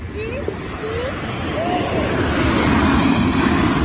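A minivan driving past on the road, its tyre and engine noise building to the loudest near the end as it passes close by.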